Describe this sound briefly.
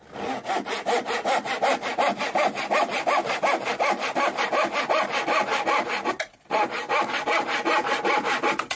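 Hand saw cutting through plywood: quick, even back-and-forth rasping strokes in several runs, broken by short pauses.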